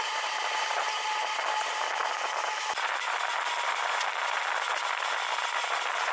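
Graphite pencil scratching on paper during shading, as short rapid strokes that grow denser about two and a half seconds in. A faint steady hum runs underneath.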